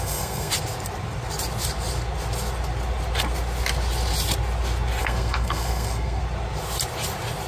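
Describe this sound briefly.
Pages and tucked cards of a thick handmade paper journal being handled and turned: soft rustles and light taps of paper.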